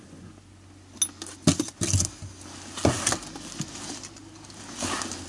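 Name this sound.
hand tool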